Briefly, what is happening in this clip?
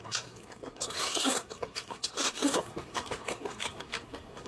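Close-up mouth sounds of eating bone marrow: repeated wet sucking and slurping as marrow is drawn out of cut sections of braised bone, with chewing and lip-smacking in between.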